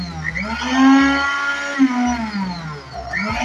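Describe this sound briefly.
Countertop jug blender motor running, blending chunks of cooked pumpkin with milk into soup.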